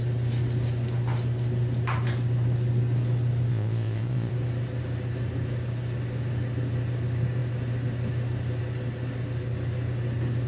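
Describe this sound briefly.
A steady low mechanical hum, with a few faint light taps and scratches from kittens scampering and pouncing on a wooden floor and carpeted scratcher.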